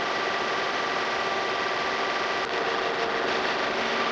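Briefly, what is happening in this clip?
Horizontal boring mill running a facing cut across a steam locomotive stoker engine's cylinder head.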